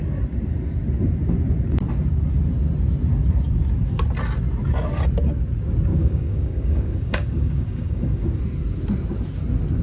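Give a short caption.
Steady low rumble of a passenger train running, heard from inside the carriage.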